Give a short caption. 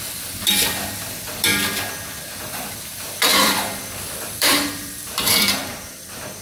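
Metal spatula scraping and knocking against a steel wok while cauliflower, squid and shrimp are stir-fried, the food sizzling underneath.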